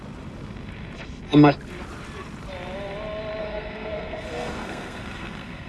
Radios on the Vltava beach
Radios on the Smíchov beach near Železniční most are being re-tuned in realtime according to sounds of Vltava - Moldau. Underwater sonic landscapes and waves of local boats turn potentiometers of radios. Small radio speakers bring to the river valley voices from very far away…
6 April 2011, 13:49